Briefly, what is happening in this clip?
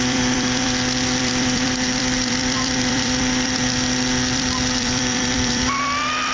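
Electric motor and propeller of a Multiplex Easystar 2 model plane, heard from the airframe, running with a steady high whine.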